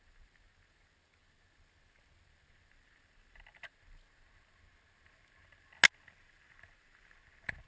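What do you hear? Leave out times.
Mountain bike riding down a rocky dirt singletrack, heard from a camera on the rider: a steady low rumble of tyres and wind with scattered clicks and knocks of the bike over stones, and one sharp crack, the loudest sound, late on.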